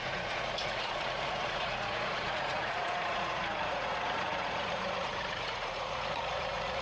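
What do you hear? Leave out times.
John Deere 2038R compact tractor's three-cylinder diesel running under load, with a whine that wavers up and down in pitch as it works.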